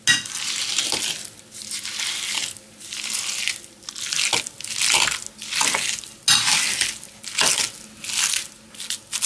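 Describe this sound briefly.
A metal potato masher working cottage cheese in a ceramic bowl: irregular clinks and knocks of the masher against the bowl, with short scraping and squishing spells as the curd is mashed.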